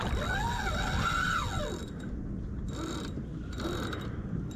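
Fishing reel whirring as it is worked, its pitch rising and then falling over the first two seconds before it fades.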